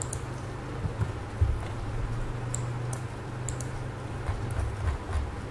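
Scattered sharp clicks of a computer mouse, several over a few seconds, over a low steady hum.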